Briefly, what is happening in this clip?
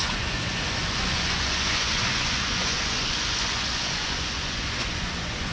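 A car on the road.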